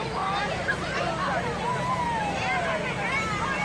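Many children's voices chattering and calling over one another, over a steady low hum of ride machinery.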